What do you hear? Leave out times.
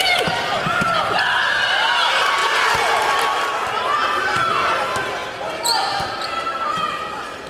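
Basketball game sounds in a gym: a ball bouncing on the hardwood floor, with voices calling out on the court.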